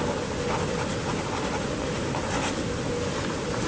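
Felt-tip marker writing a word on paper: faint, short scratchy strokes of the tip across the sheet.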